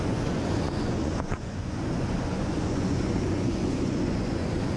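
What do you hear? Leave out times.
Waterfall rushing steadily, with wind on a GoPro's microphone.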